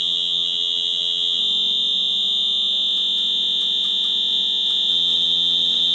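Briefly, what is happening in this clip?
A loud, steady, high-pitched alarm-like tone, held without a break or change in pitch.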